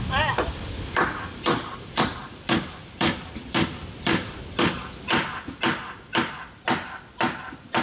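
A hammer striking in a steady rhythm, about two blows a second, some fifteen blows in a row, that stop abruptly. This is typical of nails being driven into timber framing.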